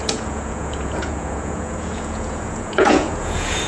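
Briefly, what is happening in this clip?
Large kitchen knife chopping through a raw whole duck, the blade knocking hard against the bone and the board underneath.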